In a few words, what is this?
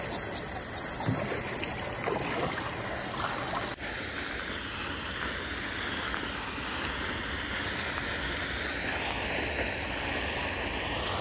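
cat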